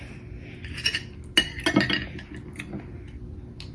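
A handful of light clinks and taps from a table knife on a plate and a glass hot-sauce bottle being picked up, the sharpest a little after one and a half seconds in.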